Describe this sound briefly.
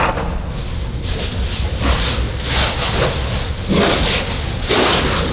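Footsteps and the crinkling of an armful of clear plastic wrapping as a person carries it down a tiled hallway, heard as a few short, irregular rustles.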